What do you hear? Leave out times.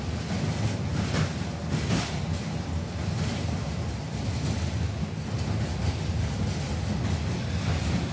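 A 71-605A tram running along the line, heard from inside the passenger car: a steady low rumble of the wheels and running gear, with sharp knocks from the track scattered throughout.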